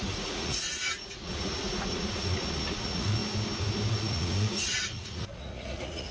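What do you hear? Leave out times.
Table saw running steadily as a board on a crosscut sled is pushed through the spinning blade.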